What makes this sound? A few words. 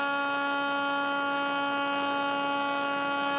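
truck horn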